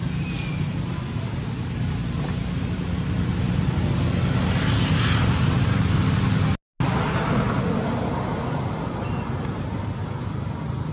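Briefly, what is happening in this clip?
Steady rumble of a running motor vehicle or traffic, heaviest in the low range.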